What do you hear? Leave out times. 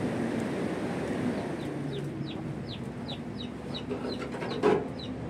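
A bird peeping.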